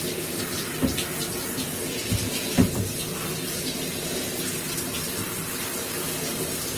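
Water running steadily from a handheld shower head, rinsing a dog in a plastic tub, with a couple of light knocks about one and three seconds in.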